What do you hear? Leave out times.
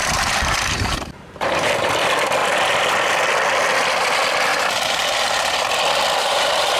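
Toy vehicles' plastic wheels rolling over rough asphalt.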